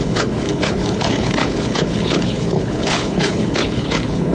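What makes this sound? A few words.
clicks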